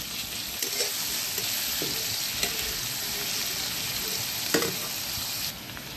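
Chopped onions sizzling in hot oil in a metal kadai, frying toward golden brown, while a plastic spatula stirs and scrapes the pan every second or two. The sizzle drops noticeably near the end.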